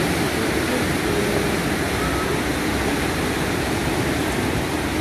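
Steady rushing noise of sea surf washing onto the shore.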